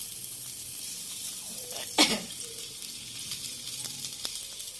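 Oil sizzling steadily with light crackles as food fries. There is one short, loud sound about two seconds in.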